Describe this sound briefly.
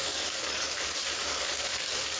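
Cornmeal-dredged fish frying in shallow oil in a frying pan: a steady sizzle that grows louder as more fish go in. Three soft knocks are spread through it.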